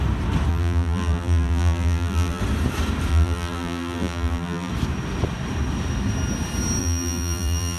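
Freight cars of a CSX manifest train rolling past: a steady low rumble of wheels on rail with scattered clicks. A high, steady wheel squeal joins near the end.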